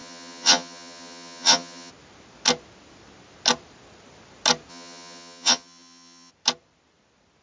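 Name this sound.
clock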